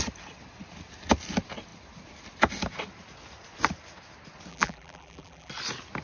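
Crinkle-cut knife chopping through raw quince and striking a wooden cutting board: about seven sharp knocks at an uneven pace, roughly one a second, fainter near the end.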